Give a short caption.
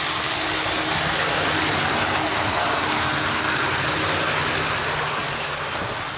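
Hornby OO-gauge class 47 model locomotive and coaches running around a model railway layout: the steady whirr and rattle of the small motor and wheels on the track.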